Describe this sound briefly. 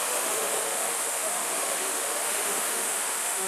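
Many Concept2 indoor rowing machines running at once, their fan flywheels whirring together in a steady, even whoosh.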